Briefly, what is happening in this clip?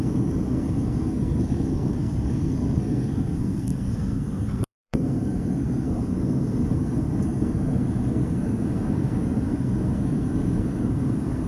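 Steady low-pitched cabin noise of an airliner in flight, heard from inside the cabin.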